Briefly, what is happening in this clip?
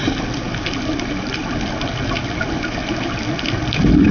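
Scuba diver breathing through a regulator, heard underwater.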